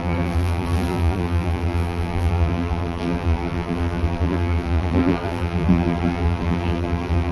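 Cabin noise of a JR Central 211 series electric train car running along the line: a steady low rumble of wheels on rail, with a few louder knocks from the running gear a little past the middle.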